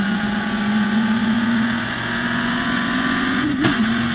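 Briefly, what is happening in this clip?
Radical SR3 race car's motorcycle-derived four-cylinder engine driven hard on a hot lap.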